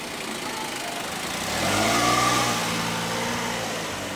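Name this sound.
car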